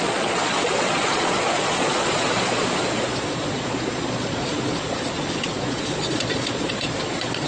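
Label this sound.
stream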